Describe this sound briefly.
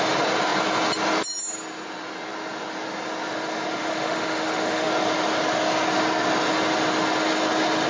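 Pellet-stove ash vacuum running with a steady hum, pulling a vacuum on the engine crankcase so no oil pours out while the drain plug is out.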